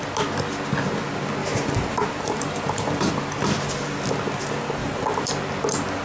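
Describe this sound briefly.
Small plastic Lego bricks clicking and snapping as fingers press them onto a mini train model: scattered, irregular clicks.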